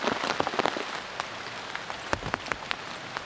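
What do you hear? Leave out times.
Heavy rain falling on a tarp-roofed shelter: a steady hiss with many sharp drop hits.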